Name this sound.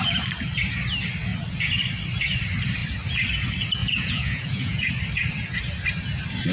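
birds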